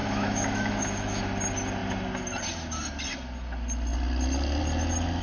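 CAT D6R XL bulldozer's diesel engine running steadily as the dozer works across the cleared ground. The engine note drops about three and a half seconds in and then climbs back. There are a few sharp knocks around two and a half seconds in.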